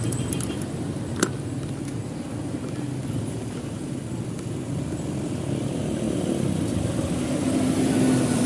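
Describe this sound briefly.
Road traffic heard from a moving open electric tricycle.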